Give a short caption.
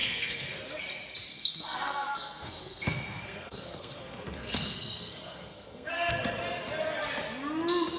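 A basketball bouncing on a hardwood gym floor during play, with players' and spectators' voices, echoing in a large hall.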